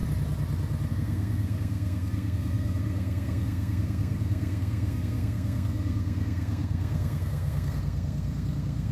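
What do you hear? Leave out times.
1996 Yamaha V-Max's 1200 cc V4 engine idling steadily through a Marving aftermarket exhaust as it warms up from a cold start.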